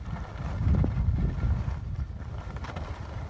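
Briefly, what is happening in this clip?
Skis hissing and scraping over packed snow on a downhill run.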